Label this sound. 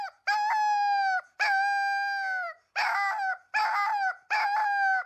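puppy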